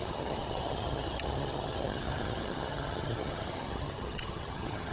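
Steady rush of river water pouring over a low weir, with two short sharp clicks, one about one and a half seconds in and another about three seconds later.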